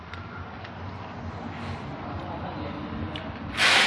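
A person eating a spoonful of food, with faint mouth sounds and a few small ticks over a steady background hum. A short, loud rush of noise comes near the end.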